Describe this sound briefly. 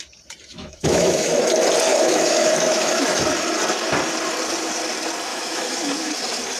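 A few light rustles and knocks.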